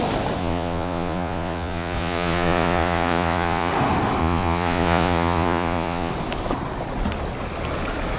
pebble beach near Poseidon Café, Palaiokastrites, Greece - ocean surf on pebble beach at palaiokastrites
Recorded on the pebble beach near Poseidon Café with a Sony PCM-M10